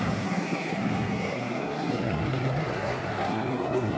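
Engines of several dirt-track race trucks running at racing speed, their pitches overlapping and shifting as they pull through the turn.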